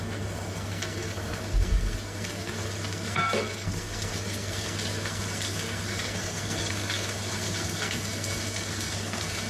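Thin snapper fillets sizzling as they fry in hot oil on a gas cooktop, a steady crackling hiss, with a chili-honey glaze simmering beside them. A dull thump comes about one and a half seconds in and a short clink about a second and a half later.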